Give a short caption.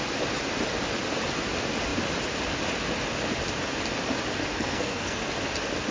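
Steady rain falling, an even hiss of rain throughout.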